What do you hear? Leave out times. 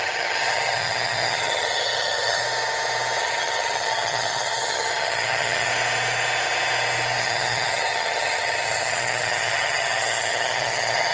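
Rotary polisher with a wool pad starting up.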